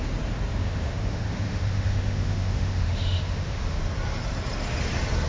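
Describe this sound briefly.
Street traffic: motorcycles and other small vehicles running past with a steady low rumble.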